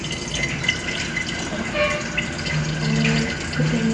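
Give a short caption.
Water trickling and dripping from a plastic bottle into a flooded lead-acid battery cell through its filler opening, topping up the electrolyte with demineralised water.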